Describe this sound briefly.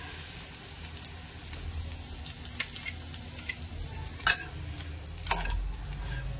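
Oil sizzling softly in a nonstick frying pan around vegetable seekh kababs as they are lifted out one by one, with a few sharp clicks and knocks against the pan.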